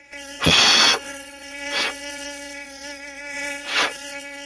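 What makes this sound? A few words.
mosquito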